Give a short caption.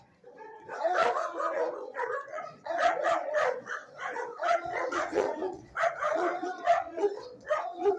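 Dogs barking, yipping and howling in shelter kennels.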